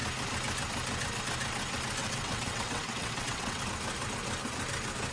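Vauxhall Astra Z14XEP 1.4 petrol four-cylinder engine idling with a bad misfire. One cylinder has no compression, which the mechanic puts down to a sticking valve rather than the rings or head gasket.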